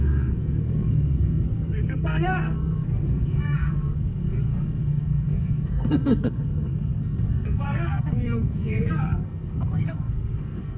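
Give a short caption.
Background chatter from a street-market crowd, scattered voices overlapping, over a steady low rumble.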